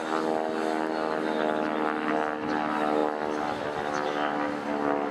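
North American SNJ/T-6 Texan's nine-cylinder Pratt & Whitney R-1340 Wasp radial engine and propeller running steadily in flight, a continuous engine note whose pitch shifts a little as the plane manoeuvres.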